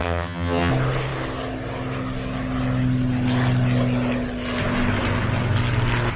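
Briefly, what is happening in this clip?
Avro Lancaster's four Rolls-Royce Merlin V12 engines droning steadily in a flypast.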